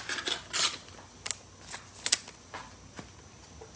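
Trading cards being handled: faint rustles in the first second, then a few light clicks spaced out over the rest.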